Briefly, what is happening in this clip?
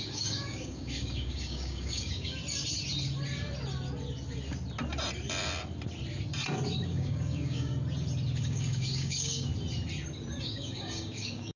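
Small birds chirping over and over in high, quick calls.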